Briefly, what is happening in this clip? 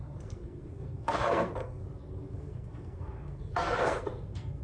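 A ladle scooping liquid homemade soap batter from a plastic bowl and pouring it into small plastic soap molds.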